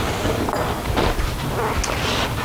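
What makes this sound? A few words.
ratchet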